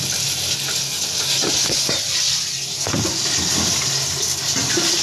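Steady sizzling hiss of a pan frying on a gas stove, with several sharp knocks scattered through it.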